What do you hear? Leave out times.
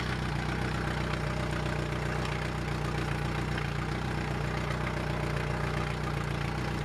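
Yamaha 115 hp outboard motor idling steadily.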